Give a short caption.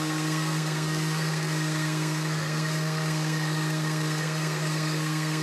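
Electric countertop blender running steadily, its motor hum blending a milk mixture in a glass jar.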